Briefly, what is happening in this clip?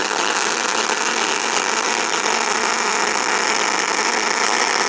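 Solid-wire MIG (GMAW) welding arc on galvanized steel.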